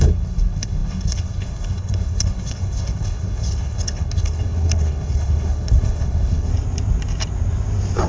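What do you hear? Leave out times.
Metal clinks, jingles and clicks of hand tools and cable hardware being worked on battery and fuse-holder terminals, including a ratchet wrench tightening a terminal nut.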